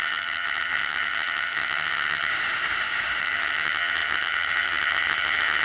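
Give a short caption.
Steady rushing noise of a motorcycle riding at road speed, wind and engine heard from a camera mounted on the bike behind the windscreen.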